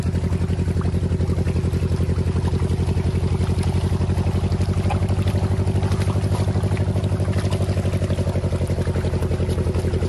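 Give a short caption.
Small engine running steadily, driving a feed mincing machine that grinds fish feed.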